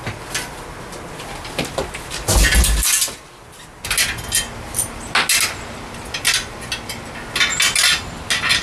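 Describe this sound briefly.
Metal clinks, taps and rattles of hand tools on the metal parts of a Schwinn Meridian tricycle's rear axle assembly.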